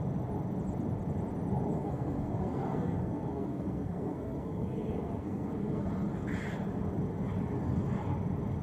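Long escalator running, a steady low rumble of the moving steps and machinery heard while riding it down. A brief sharper sound comes about six and a half seconds in.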